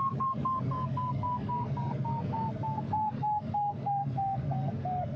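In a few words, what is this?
variometer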